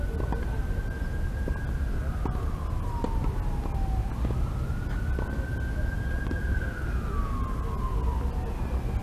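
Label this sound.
siren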